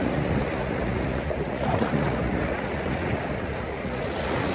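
Steady rushing noise, strongest in the low range, with no distinct events.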